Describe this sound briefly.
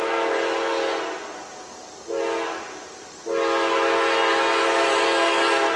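Diesel freight locomotive's multi-chime air horn sounding a series of long blasts and a couple of short ones for the grade crossings.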